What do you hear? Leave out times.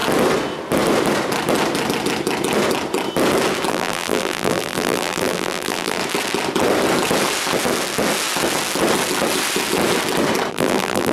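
An Eclipse 260-shot firework cake firing without a break: many quick, overlapping bangs of launching and bursting shots with crackling between them.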